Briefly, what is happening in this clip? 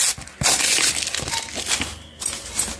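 A small cardboard box sealed with packing tape being cut with scissors and torn open by hand: a long series of irregular ripping and tearing noises, with some crinkling.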